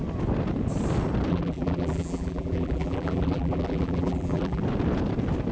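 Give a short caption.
Wind buffeting the microphone over the steady rumble of a moving electric passenger train, heard from the side of a coach.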